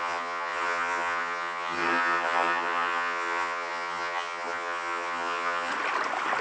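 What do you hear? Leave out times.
Small lake waves lapping against a rocky shore.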